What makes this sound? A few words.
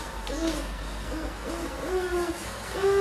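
humming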